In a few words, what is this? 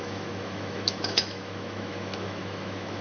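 ratchet wrench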